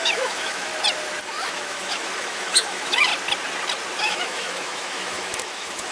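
Hand milking: jets of milk squirting steadily into a pail, with many short high-pitched squeaks or chirps scattered through.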